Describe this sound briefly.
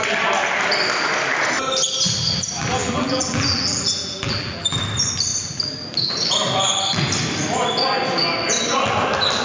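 Basketball being dribbled on a hardwood gym floor, with short high sneaker squeaks and players' voices calling out during play.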